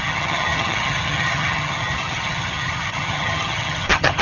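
PzH 2000 self-propelled howitzer's engine running with a steady low rumble, then three sharp, loud bangs in quick succession about four seconds in.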